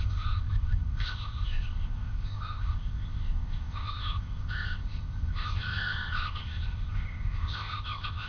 kekerdom, wild gooses
At a harvested field close o the dam. A large group of wild gooses, gathering and flying away.
international ambiences and topographic field recordings